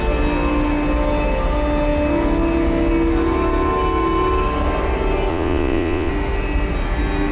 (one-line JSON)
{"title": "Avenue Gabriel Péri, Saint-Ouen, France - Église Notre-Dame du Rosaire", "date": "2019-01-25 09:10:00", "description": "An early morning meditation in the Église Notre-Dame du Rosaire, St Denis. I couldn't help but get distracted by the shifting intelligibility of voices moving in this vast, reverberant space (spaced pair of Sennheiser 8020s with SD MixPre6).", "latitude": "48.91", "longitude": "2.33", "altitude": "35", "timezone": "GMT+1"}